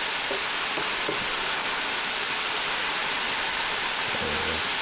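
Chicken pieces deep-frying in hot oil in an electric deep fryer: a steady, even sizzle, with a few light clicks of metal tongs in the first second and a half.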